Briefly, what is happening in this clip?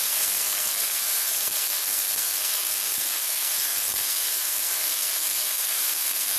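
Homemade spark-gap Tesla coil running: a steady, loud hissing buzz from its discharges with a faint hum beneath, broken by a few sharp snaps.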